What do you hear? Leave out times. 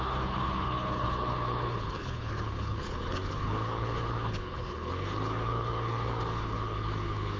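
A vehicle engine running steadily.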